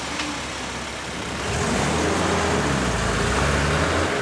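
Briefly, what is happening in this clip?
A few clicks and knocks.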